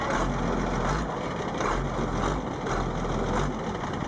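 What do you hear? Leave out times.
Longtail boat's automotive-type engine running steadily under way, with a dense noise of wind and water.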